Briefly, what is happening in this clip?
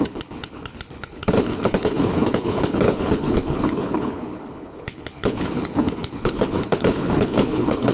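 Aerial fireworks display.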